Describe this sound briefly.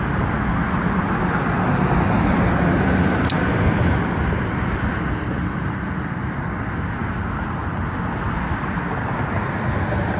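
Steady outdoor background noise of road traffic, swelling and fading as vehicles pass.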